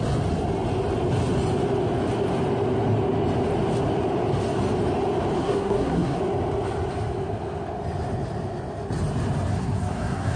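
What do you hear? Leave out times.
Autorack freight cars rolling past on steel rails, a continuous rumble and clatter of wheels on track.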